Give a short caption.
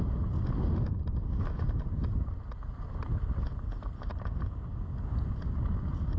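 Wind rushing over the microphone of a mountain bike as it rides fast along a dirt track, with tyres rolling on the dirt and frequent short clicks and rattles from the bike.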